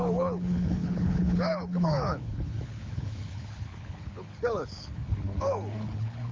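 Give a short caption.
Small boat's motor running under way, with a steady drone.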